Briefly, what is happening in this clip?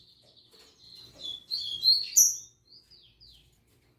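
Caged songbirds chirping and singing.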